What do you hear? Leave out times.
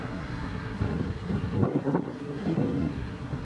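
Road vehicles passing close by.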